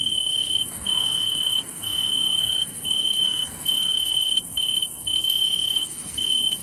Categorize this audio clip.
Soundscapes > Nature